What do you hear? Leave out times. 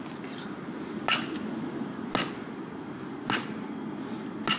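A Schrade SCHF1 fixed-blade knife being batoned through a piece of firewood.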